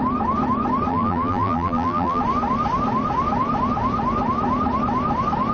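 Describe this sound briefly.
Ambulance siren in a fast yelp.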